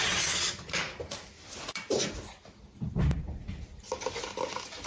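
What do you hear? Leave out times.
Steel spatulas scraping and tapping on a cold steel rolled-ice-cream pan, pushing frozen ice cream into rolls. Many short clicks and taps.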